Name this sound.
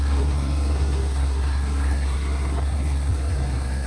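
motorcycle engine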